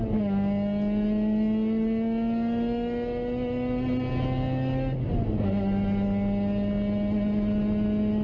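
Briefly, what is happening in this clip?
Mazda RX-7's rotary engine heard from inside the cabin.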